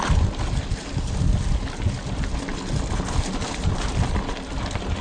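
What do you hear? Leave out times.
Scott Spark 960 full-suspension mountain bike ridden over a rocky, leaf-covered dirt trail: tyres crunching over stones and leaves, with irregular knocks and clatters from the bike as it hits rocks, over a steady low rumble.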